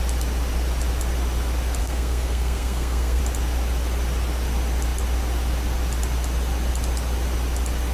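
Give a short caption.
Light, scattered computer mouse clicks, about twenty of them at irregular intervals, over a steady low electrical hum and hiss from the recording setup.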